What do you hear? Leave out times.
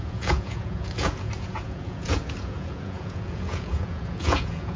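Kitchen knife chopping sweet potato leaves on a plastic cutting board.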